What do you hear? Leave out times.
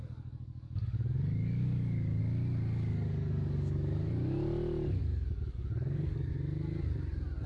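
Suzuki V-Strom motorcycle engine running at a low idle.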